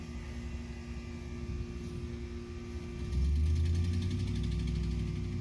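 A steady mechanical hum, joined about three seconds in by a louder, low engine rumble that holds and eases slightly toward the end.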